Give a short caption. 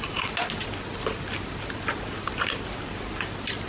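Close-up eating sounds: soft chewing clicks of coleslaw.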